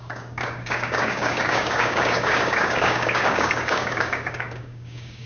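Audience applause in a hall. A few scattered claps build about half a second in into steady clapping, which fades out around four and a half seconds in.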